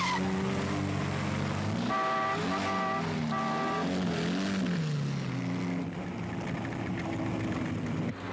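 Porsche 356 sports car engine running hard, its pitch rising and falling as it revs up and down on the climb. A car horn sounds in short blasts about one and a half seconds in.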